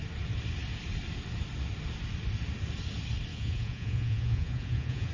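Butter and pork-belly fat sizzling steadily in a frying pan with shrimp in it. The burner is off and the pan is starting to cool. A steady low rumble runs underneath.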